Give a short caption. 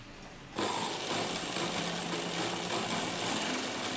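Sewing machine running as it stitches a seam in fabric, sewing in long stretches with short pauses.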